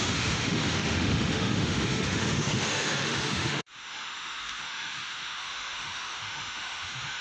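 Wind rushing over a handheld phone's microphone while riding a bicycle on a wet road: a dense, steady noise. About three and a half seconds in it cuts off sharply and gives way to a quieter, thinner steady hiss.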